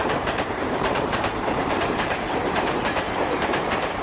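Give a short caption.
Express passenger train coaches rushing past at speed, their wheels clattering rapidly over the rail joints.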